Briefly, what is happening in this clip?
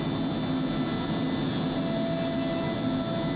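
MultiCam 5000 Series CNC router spindle running and cutting through a plywood sheet: a steady, loud whine and rush.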